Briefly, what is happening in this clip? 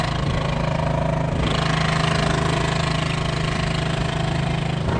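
Honda 2.3 hp four-stroke outboard motor being pull-started.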